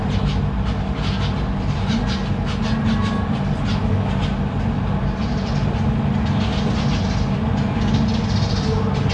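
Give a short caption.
Zebra finches calling.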